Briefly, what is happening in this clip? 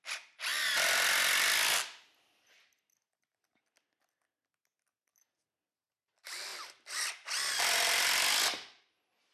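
Cordless impact driver sinking two wood screws into 2x4 softwood without pre-drilling. Each screw starts with a few short trigger bursts.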